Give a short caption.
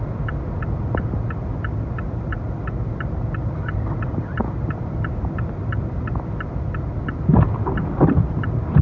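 Inside a car cabin.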